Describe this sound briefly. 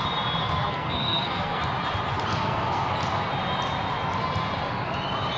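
Busy sports-hall din of volleyballs being hit and bouncing on the courts, many scattered short thuds, over the background chatter of a large crowd.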